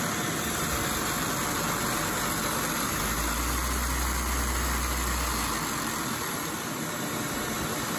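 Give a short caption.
Shop vacuum running steadily, its hose sucking air through a Lego four-cylinder rotary-valve vacuum engine to drive it, with a low rumble that comes and goes several times.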